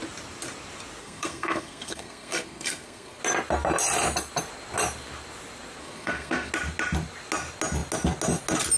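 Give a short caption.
Metal tools and loose engine parts clinking and clattering on a workbench as a small gasoline generator engine is taken apart.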